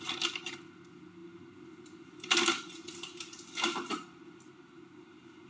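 Kitchen handling noises: three short bursts of rustling and clatter, the loudest about two seconds in, over a steady low hum.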